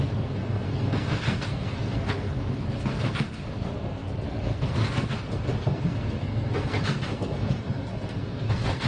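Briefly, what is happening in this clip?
Passenger train running along the line: a steady low rumble of wheels on rails.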